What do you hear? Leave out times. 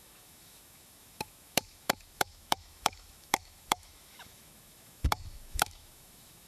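A wooden baton striking the spine of a fixed-blade knife to split a short log on a stump: a series of sharp wooden knocks in quick runs.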